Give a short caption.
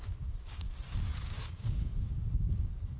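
Wind rumbling on the microphone.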